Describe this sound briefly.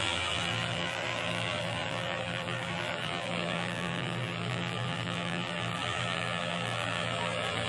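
A tractor engine running steadily with a low, even throb: a recorded engine sound laid over footage of a toy tractor, not the toy's own motor.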